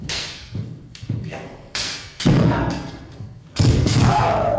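Kendo sparring: sharp cracks of bamboo shinai strikes and stamping feet on a wooden dojo floor, several in a few seconds. Near the end comes a long, loud kiai shout that falls in pitch.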